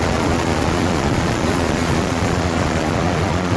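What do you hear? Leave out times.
Fast mountain river rushing through a narrow rock gorge: a steady rush of water.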